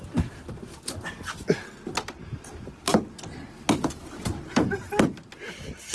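Irregular thumps and knocks, about ten over several seconds, from a large netted halibut being handled on a boat's deck.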